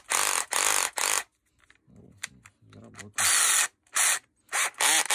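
Makita DDF453 cordless drill-driver run in a series of short trigger bursts, its motor and gearbox spinning up and stopping several times: a test of a gearbox that the repairer finds broken.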